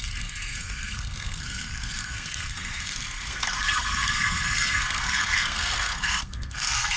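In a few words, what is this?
fishing reel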